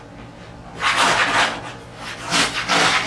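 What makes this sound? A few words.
paintbrush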